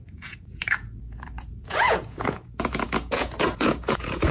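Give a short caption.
Close-up handling of skincare products and packaging: sharp taps and clicks of small plastic bottles and cardboard boxes.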